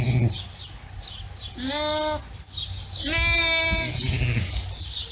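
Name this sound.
sheep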